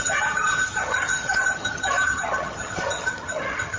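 A small bell on a hunting hound's collar jingling unevenly as the petit basset griffon vendéen casts about in the undergrowth.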